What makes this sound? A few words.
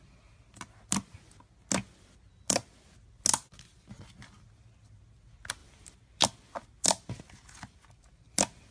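slime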